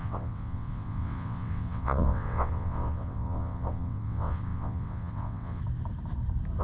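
Steady low wind rumble on the microphone of a camera riding along on a road bike, with scattered clicks and knocks from the bike on the road. The sharpest knock comes about two seconds in, and a run of faint quick ticks follows between four and a half and six and a half seconds in.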